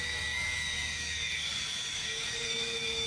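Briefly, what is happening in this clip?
HL Premier DG 850 4-inch angle grinder cutting through a 25 mm solid steel bar with a cut-off disc: a steady grinding whine that wavers slightly in pitch, with a few brief dips.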